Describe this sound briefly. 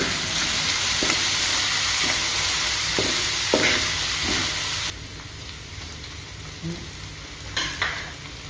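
Corn kernels and dried shrimp sizzling in a nonstick pan as a wooden spatula stirs and scrapes them, with short scraping strokes throughout.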